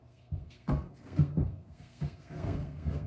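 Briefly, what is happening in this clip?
Wet sponge scrubbing a salt-glazed ceramic piece, with dripping water and scattered knocks as the pot and water bowl are handled.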